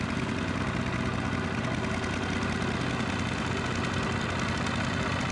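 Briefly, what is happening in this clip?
Single-cylinder diesel engine of a two-wheel walking tractor running steadily under load as it plows wet paddy mud.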